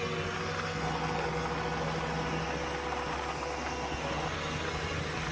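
Small scooter engine running steadily under way, with a constant low drone and wind and road noise.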